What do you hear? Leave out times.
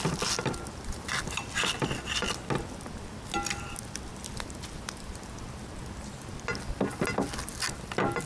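Steak knife and fork cutting through a thick ribeye steak on a ceramic plate: sharp clicks and scrapes of metal against the plate, some ringing briefly, coming in three spells of cutting.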